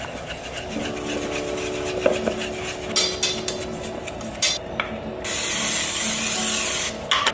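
Wire whisk scraping and rasping against a stainless steel bowl as it stirs a dry, crumbly mix of almond flour, protein powder and coconut oil. About five and a half seconds in, a louder rush of scraping lasts about a second and a half as the crumbly mix is tipped out into a glass baking dish.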